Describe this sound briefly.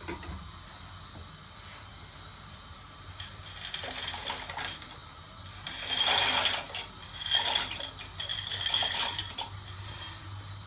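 Water poured from a glass jug into a cooking pot, with kitchenware clinking.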